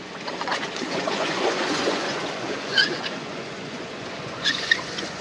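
Surf washing steadily against the rocks of a jetty, swelling about a second in, with a few short clicks near the middle and again near the end.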